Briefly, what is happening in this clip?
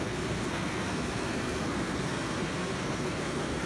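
Bopath Falls waterfall: white water rushing and churning over boulders, a loud, steady wash of noise.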